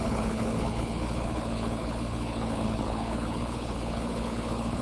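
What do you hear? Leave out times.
Mahindra Arjun Novo 605 DI tractor's diesel engine running steadily under load as it pulls a plough through the soil.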